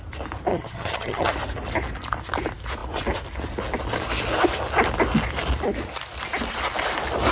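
Newborn Pungsan puppies nursing: soft suckling noises with scattered small squeaks and grunts, faint and irregular.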